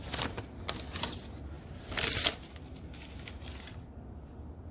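Paper receipt being handled and folded: a few short, crisp rustles and crinkles, the longest about one and a half seconds in, then only a low steady room hum.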